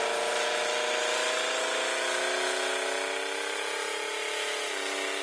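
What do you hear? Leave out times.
Rite 750 Earthquake tractor's Detroit Diesel engine working hard under load as it pulls a wide field implement.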